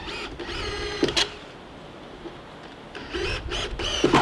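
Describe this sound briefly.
Cordless drill driving screws into timber in three runs, its motor whine rising and falling in pitch with each run.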